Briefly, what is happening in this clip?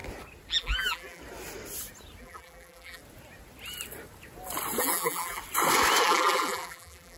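Birds calling in short, repeated chirps in several bouts.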